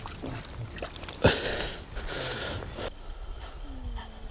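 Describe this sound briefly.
Handling sounds aboard a small fishing boat drifting on a river.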